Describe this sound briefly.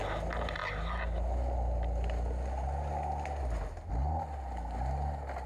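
Off-road 4x4 engine revving up and down under load.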